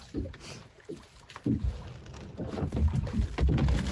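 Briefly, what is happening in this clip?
Water sloshing and knocking against a small open fishing boat as a crab-trap line is hauled in by hand.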